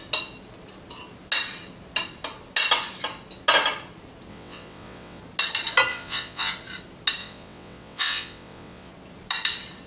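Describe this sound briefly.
A spoon clinking and scraping against a pot and serving bowls in irregular taps while cooked bulgur wheat is spooned out and divided between two bowls.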